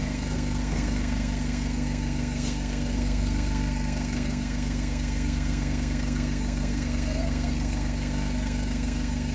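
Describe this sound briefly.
An engine aboard a fishing boat running steadily at constant speed, an even hum.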